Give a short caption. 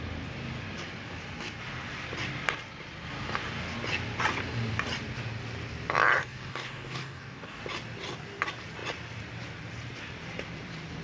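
Onion-tomato masala sizzling in hot oil in a metal pan while a spatula stirs it, scraping and clicking against the pan again and again.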